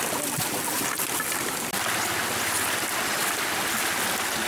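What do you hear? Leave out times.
Mountain stream running steadily over rocks.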